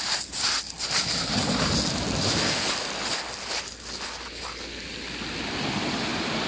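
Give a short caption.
Small waves of surf washing in and out over a shingle beach, a steady hiss of breaking foam over pebbles.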